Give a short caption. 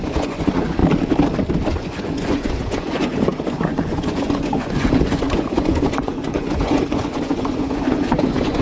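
Mountain bike rolling over rough ground: steady tyre noise with many small rattles and knocks from the bike.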